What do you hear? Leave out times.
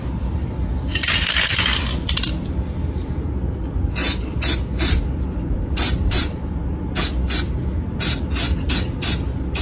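Aerosol spray-paint can sprayed in quick short spurts.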